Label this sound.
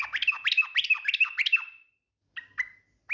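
bulbul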